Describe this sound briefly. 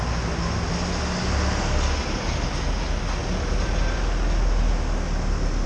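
City road traffic at a junction: a double-decker bus's diesel engine and passing cars.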